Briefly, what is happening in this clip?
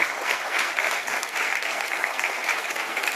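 A large crowd of schoolboys clapping.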